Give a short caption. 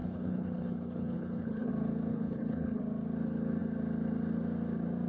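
Can-Am Outlander ATV engine running under way on a trail.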